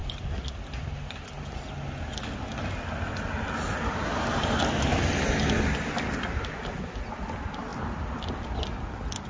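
A car passing by: tyre and engine noise swells to a peak about four and a half to five and a half seconds in, then fades away. Under it runs a steady low rumble with scattered light ticks.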